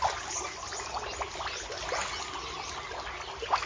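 Shallow muddy water splashing and trickling with many small fish flapping and wriggling in it, a steady patter of little splashes.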